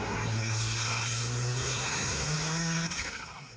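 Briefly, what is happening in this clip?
Stage 2 remapped Ford Fiesta ST's turbocharged 1.6-litre four-cylinder engine pulling hard under acceleration. Its note rises steadily and drops back again and again as it changes up through the gears.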